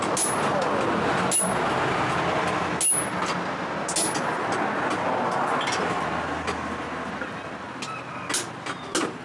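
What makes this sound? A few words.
hammer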